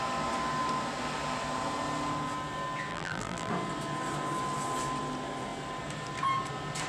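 Steady hum of a hydraulic elevator's pump motor running, from the machine room and mixed over the cab ride, together with the cab's ventilation fan. A couple of sharp clicks near the end.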